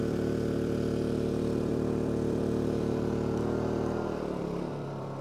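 Honda EU2200i inverter generator's single-cylinder engine, running on propane, holding a steady high speed under a load of about 2 kW from two electric heaters. About three and a half seconds in, its pitch and level drop as it slows to a lower speed when a heater is turned down and the load comes off.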